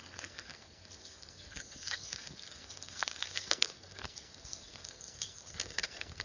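A tortoise walking over rock: scattered light clicks and scrapes from its claws and shell, the strongest about three and a half seconds in, with faint high chirps in the background.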